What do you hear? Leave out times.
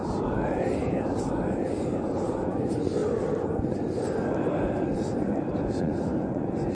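Several voices wailing and howling in overlapping rising and falling glides over a loud, steady rumble.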